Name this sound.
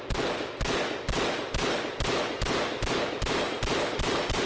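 gunfire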